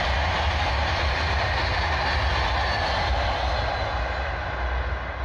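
Loud steady rumble of a passing vehicle, fading as it moves away over the last couple of seconds.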